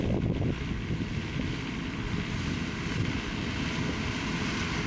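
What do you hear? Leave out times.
McCormick MC 130 tractor running a Lely Splendimo 320 M disc mower through grass.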